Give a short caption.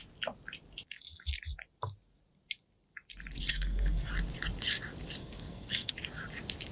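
Exotic Shorthair cat chewing and biting milk-soaked freeze-dried meat patties, close up: quick crisp crunches and clicks in irregular runs.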